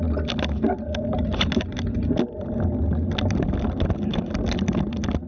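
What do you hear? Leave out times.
Wind rumbling and moaning on the microphone of a moving bicycle, with rattling and crackling from the ride over the path.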